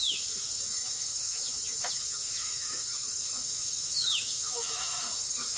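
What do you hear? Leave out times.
Steady, high-pitched chorus of insects.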